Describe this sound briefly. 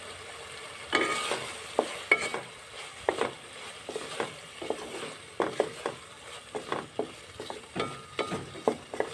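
Tomato chutney sizzling in an aluminium pot.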